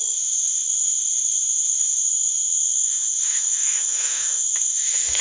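A steady, high-pitched chorus of forest insects, with water splashing as a small hooked fish thrashes at the surface. A few knocks and thuds near the end come from handling the fish.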